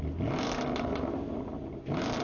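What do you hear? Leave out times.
Range Rover Sport's engine revving with its exhaust flaps open.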